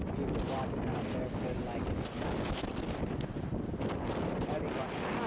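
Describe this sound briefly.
Strong wind buffeting the microphone over surf breaking and washing on a pebble beach, a steady loud rushing with no let-up.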